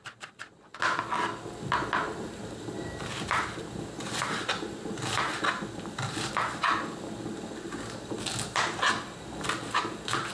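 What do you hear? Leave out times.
Chef's knife chopping a small red onion on a cutting board: quick, even taps of the blade on the board.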